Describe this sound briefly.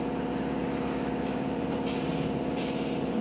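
Pneumatic vertical form-fill-seal pouch packing machine with a servo auger filler running. It makes a steady hum.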